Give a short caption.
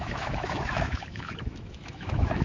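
Wet mud and shallow muddy water squelching and splashing as someone wades and gropes in it by hand, with wind rumbling on the microphone.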